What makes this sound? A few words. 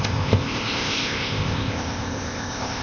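dog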